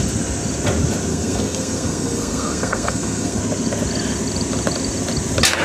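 Warn M8000 electric winch running under power from its wired remote, its motor and gears making a steady mechanical drone, with a sharp click near the end.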